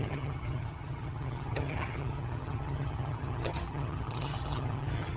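Rear-loader garbage truck's diesel engine running with a steady low drone, with a couple of light knocks about two and nearly four seconds in.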